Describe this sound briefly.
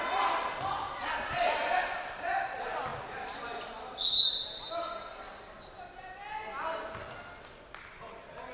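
Basketball game in a gym: the ball bouncing on the hardwood court, with scattered sharp knocks, under indistinct voices of players and spectators echoing in the large hall.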